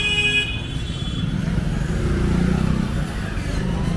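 Street traffic in a busy market road: a steady rumble of passing vehicle engines, with a vehicle horn held for about two seconds at the start that cuts off about one and a half seconds in.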